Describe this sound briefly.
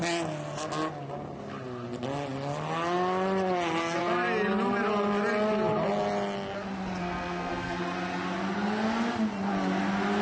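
Autobianchi A112's four-cylinder engine revving hard through a tight slalom, its pitch climbing and dropping again and again as the car accelerates and lifts off between the turns, with a couple of brief dips.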